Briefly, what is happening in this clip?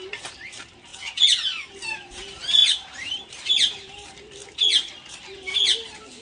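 Indian ringneck parakeets giving short, shrill squawks again and again, singly and in quick runs.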